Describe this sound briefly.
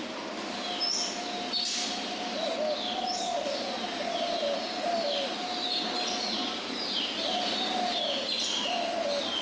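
Birdsong ambience: quick high chirps and a lower call.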